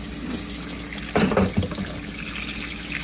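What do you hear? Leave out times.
Stainless steel pot of boiled eggs clanking several times in a steel sink.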